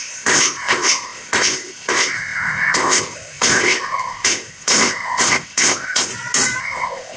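Spatula scraping and tapping against a steel wok in quick, irregular strokes, about two a second, while egg, okra and tomato are pushed together in the pan for an omelette.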